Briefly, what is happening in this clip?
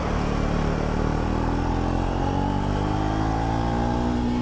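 Triumph Speed 400's single-cylinder engine running under way with a steady rush of wind noise.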